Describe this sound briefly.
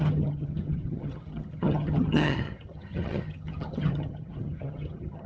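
Irregular rumbling and buffeting on a small fishing boat: wind on the microphone mixed with water slapping against the hull, coming in uneven gusts and knocks.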